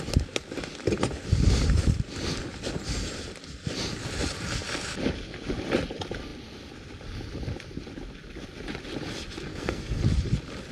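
Fully loaded bicycle going down a rough forest singletrack: irregular rattling and crunching over stones and roots. There are heavy low thumps about one and a half seconds in and again near the end.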